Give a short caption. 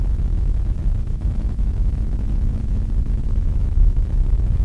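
Airliner's turbofan engines at takeoff thrust and the wheels running down the runway, heard from inside the cabin as a steady deep rumble with a few heavier jolts.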